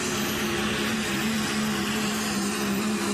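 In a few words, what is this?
diesel truck engine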